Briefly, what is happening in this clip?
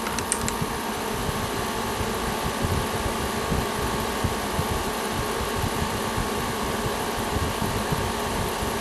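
2011 Frigidaire FRA052XT7 5,000 BTU window air conditioner running: a steady hum of its fan and airflow with a few steady tones.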